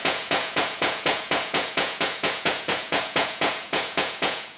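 Ball-peen hammer tapping rapidly and evenly, about four blows a second, flattening a Teflon-impregnated rope seal; the tapping stops about four and a half seconds in.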